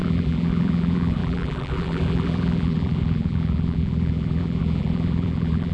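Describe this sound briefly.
Motorcycle engine running at a steady cruise.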